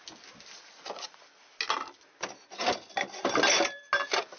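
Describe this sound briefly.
Crockery clinking and knocking together as pieces are handled.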